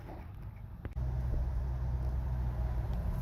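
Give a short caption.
Car driving on a wet road, heard from inside the cabin: a steady low rumble of engine and tyres.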